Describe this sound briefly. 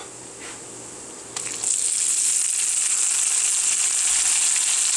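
Boiled broad beans frying in hot oil with cumin and turmeric in a wok.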